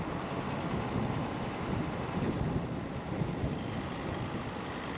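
Diesel Jeep driving slowly along a street: a steady mix of engine and road noise, with some wind on the microphone.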